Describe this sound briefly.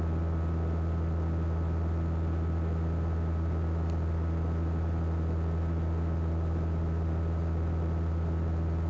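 Cabin noise of a Saab 340 turboprop airliner in flight: a loud, steady engine and propeller drone with a strong low hum.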